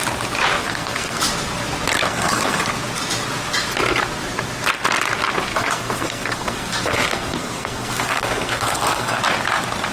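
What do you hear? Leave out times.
Clam and scallop shells clattering and clicking against each other as gloved hands rummage through heaps of raw shellfish in metal trays: a dense, irregular run of small sharp knocks.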